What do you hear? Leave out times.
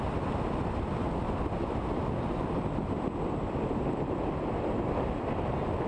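Steady, loud rush of wind buffeting the microphone of a camera mounted on a 1985 Porsche 911 at track speed, with the car's engine and tyre noise blended underneath.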